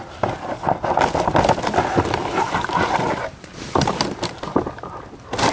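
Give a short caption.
Dry birch bark crackling and rustling as it is pried and peeled from a fallen birch log and handled, mixed with steps in dry leaf litter.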